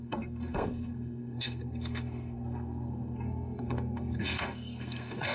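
A few light clicks and knocks as empty glass shot glasses and lime wedges are set down on a wooden table, the sharpest a little past four and a half seconds in, over a steady low hum.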